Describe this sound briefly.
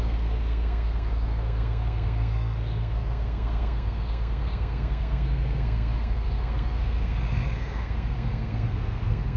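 City street traffic: engines of passing and idling vehicles, among them a delivery box truck, rising and falling in three swells.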